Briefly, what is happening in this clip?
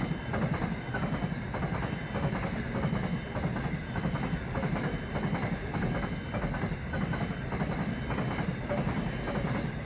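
Container freight train passing at close range.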